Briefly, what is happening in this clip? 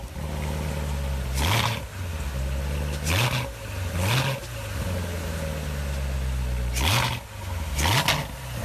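2017 Corvette Z06's supercharged 6.2-litre LT4 V8 running and revved in a series of about seven short throttle blips, each rise falling back to idle.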